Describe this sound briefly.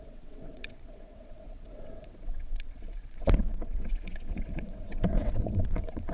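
Underwater water noise picked up by a camera carried by a diver.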